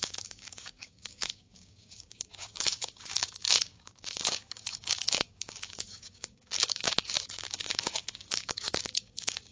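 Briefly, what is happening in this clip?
Shiny plastic candy wrappers crinkling and tearing as fingers handle and open them, in dense runs of crackling with short pauses between.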